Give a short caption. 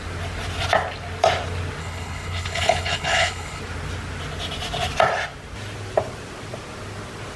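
Knife chopping on a cutting board.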